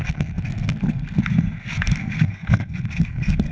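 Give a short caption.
Mountain bike rattling and clattering over loose rocks on a fast descent, with many small knocks and a steady buzz, under heavy wind rumble on the bike-mounted camera's microphone.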